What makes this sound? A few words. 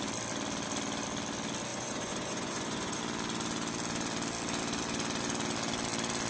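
edger engine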